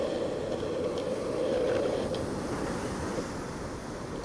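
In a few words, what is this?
ocean surf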